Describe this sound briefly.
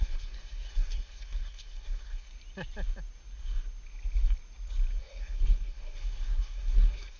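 Shallow river water splashing and sloshing around waders as people wade, with wind buffeting the microphone in uneven low gusts.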